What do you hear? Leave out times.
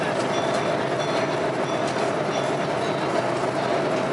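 Steady airliner cabin noise, the rumble and hiss of a jet in flight.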